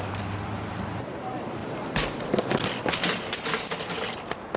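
A BMX bike and rider crashing onto pavement: a cluster of sharp knocks and clatters about two and a half seconds in, after a stretch of steady noise.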